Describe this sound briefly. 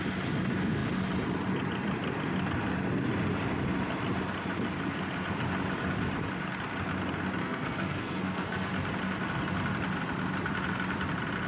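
Kubota two-wheel walking tractors' single-cylinder diesel engines running steadily as they drive across a field together, with a knocking beat and a high whine.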